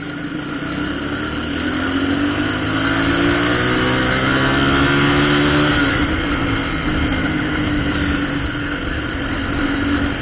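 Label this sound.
motorcycle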